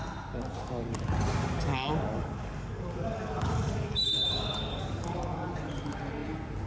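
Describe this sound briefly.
Basketball bouncing on an indoor court floor during play.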